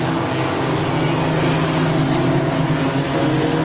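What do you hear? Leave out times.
Mini stock race cars running as a pack around the oval: a steady blend of several engines with no letup.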